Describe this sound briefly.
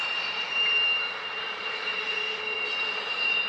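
Canadian Pacific GE AC4400CW diesel-electric locomotive going past at work, its engine running steadily with a high-pitched whine on top.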